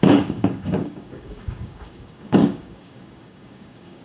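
Hollow knocks and clatter of PVC pipe fittings being handled and set down on a tabletop: a sharp knock near the start, a few lighter ones just after, and another knock about two and a half seconds in.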